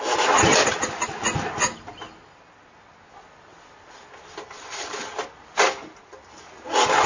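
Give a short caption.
Briggs & Stratton 11 HP engine on a generator being pull-started by its recoil rope: a sharp click.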